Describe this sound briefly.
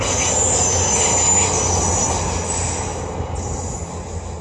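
GWR Class 800 Intercity Express Train passing close by on its underfloor diesel engines.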